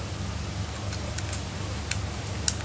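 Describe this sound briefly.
Light, irregular clicks and ticks of a small fine-tipped Phillips screwdriver working the tiny caseback screws of a G-Shock watch, over a steady low hum.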